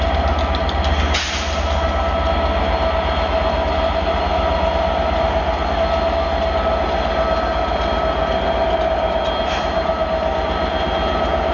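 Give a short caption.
Class 67 diesel-electric locomotive with its two-stroke V12 engine running under power as it hauls a coach train past: a steady low rumble under a held whine, with a few sharp clicks.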